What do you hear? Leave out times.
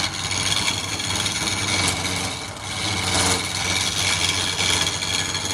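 Wood lathe running with a steady hum while a hand-held turning chisel cuts the spinning wooden spindle, giving a continuous scraping hiss as shavings come off.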